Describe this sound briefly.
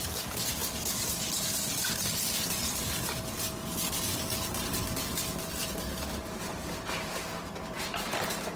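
A paper tiger mask scraping and rustling over a wooden floor as a cat pushes it along with its head, with scattered light taps, over a faint steady hum.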